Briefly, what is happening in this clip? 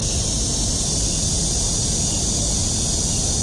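Steady outdoor background noise: a constant high hiss over a low rumble.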